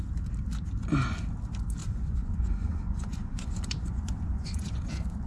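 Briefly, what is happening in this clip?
Fingers handling a plastic wiring connector by the engine's fuel rail: faint clicks and scrapes over a steady low background rumble.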